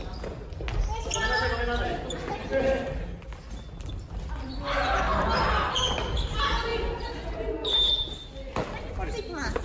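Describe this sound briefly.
Badminton rally in a gym hall: rackets striking the shuttlecock and footsteps on the wooden floor, with players' voices and calls echoing around the hall.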